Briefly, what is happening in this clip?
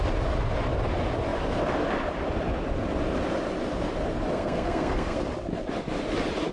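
Wind buffeting an action camera's microphone.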